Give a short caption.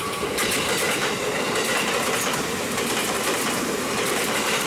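JR Kyushu 787 series limited express electric train passing through the station at speed without stopping.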